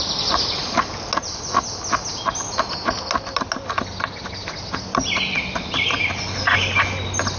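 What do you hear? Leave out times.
Light clicks and taps of food being handled: pine nuts dropping into a small ceramic pot and a metal spoon working in a metal mug, with birds singing behind.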